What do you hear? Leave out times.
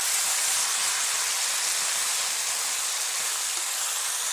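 Shredded cabbage, carrots and canned sardines in tomato sauce sizzling steadily in a hot wok as they sauté, with a few light clicks of the spatula.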